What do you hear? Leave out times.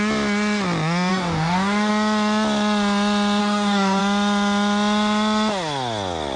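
A two-stroke chainsaw idling.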